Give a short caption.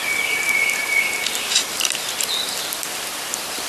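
Knife carving a wooden stick, short clicks and cuts of the blade on the wood.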